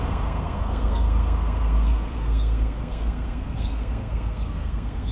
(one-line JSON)
{"title": "Ventspils, Latvia, street corner", "date": "2021-07-14 14:20:00", "description": "standing at the street corner", "latitude": "57.39", "longitude": "21.54", "altitude": "4", "timezone": "Europe/Riga"}